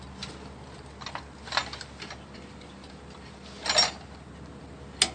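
A brake caliper being worked back over new brake pads onto its mount: scattered light metallic clicks and knocks, a longer clatter about three and a half seconds in, and one sharp click near the end.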